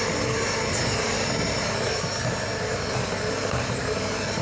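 Electric hand mixer with dough hooks running steadily, kneading a soft yeast dough in a plastic bowl, with one short knock of the hooks about three-quarters of the way through.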